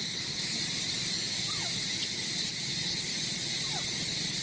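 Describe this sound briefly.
Steady insect chorus: a continuous high shrill drone that does not change, with a few faint short squeaks now and then.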